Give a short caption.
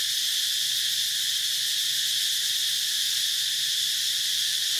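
Steady, high-pitched drone of an insect chorus that neither pulses nor changes.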